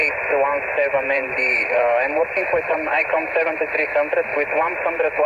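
A man's voice coming in over single-sideband shortwave radio: thin and narrow-sounding, with a light hiss behind it.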